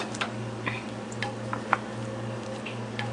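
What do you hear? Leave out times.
Tongs lifting noodles, vegetables and shrimp from a wok into a plastic food container: scattered soft clicks and taps with squishy plops of food, over a steady low hum.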